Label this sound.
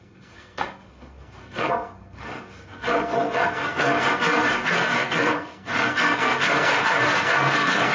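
hand saw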